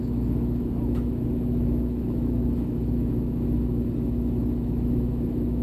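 Party boat's engines running steadily, a low drone with a constant hum underneath.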